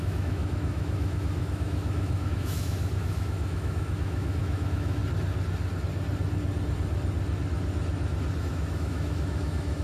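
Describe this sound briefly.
Several diesel-electric freight locomotives running together: a loud, steady, deep engine drone with a few steady higher tones over it.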